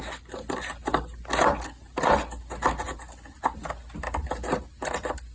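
A hand screwdriver working a tight screw out of the plastic brush-roll housing of a Hoover WindTunnel vacuum: a run of small clicks and scrapes, with two sharper clicks about one and a half seconds in and half a second later.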